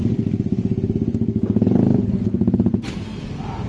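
KTM Duke 390 single-cylinder engine running through a loud, open aftermarket full exhaust system at low speed, with a brief rev about two seconds in. The engine sound stops suddenly about three seconds in.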